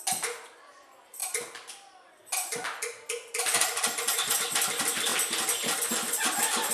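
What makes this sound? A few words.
drum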